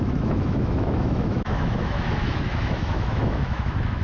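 Loud, steady vehicle rumble: engine and travel noise heavy in the low end, without a break.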